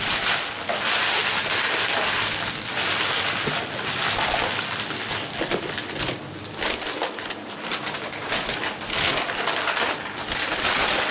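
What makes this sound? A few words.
paper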